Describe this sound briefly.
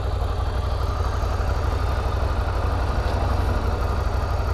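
Ducati motorcycle engine running steadily, a deep, even sound with no revving.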